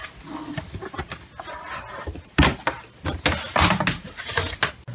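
A folding cardboard game board being unfolded and laid flat on a countertop: a series of thumps and knocks with rustling in between, the loudest about four seconds in.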